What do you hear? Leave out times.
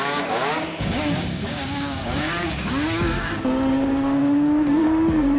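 Yamaha Banshee 350 twin-cylinder two-stroke quad engines revving hard.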